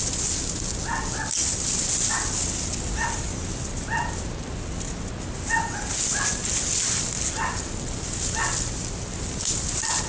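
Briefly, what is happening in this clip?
Hand pruning shears snipping Japanese maple branches, a few sharp clicks, with the leafy branches rustling in bursts as they are handled. Short, high calls repeat throughout.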